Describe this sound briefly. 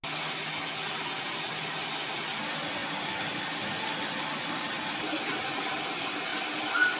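Shower spray running.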